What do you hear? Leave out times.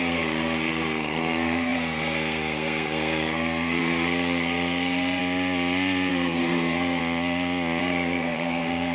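Small motorcycle engine running steadily, its pitch rising and falling slightly throughout.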